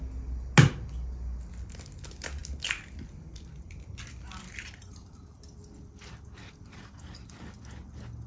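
An egg cracked with one sharp knock against a bowl about half a second in, then a few lighter cracks as the shell is broken open. After that come faint scattered ticks and clicks of utensils on the bowl and pan.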